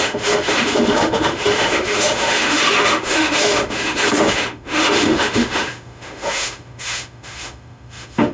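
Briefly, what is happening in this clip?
Metal bench plane taking repeated rasping strokes along the edge of a dovetailed wooden tray. Later come sharper wooden knocks and rubbing as the tray is set into the chest for fitting.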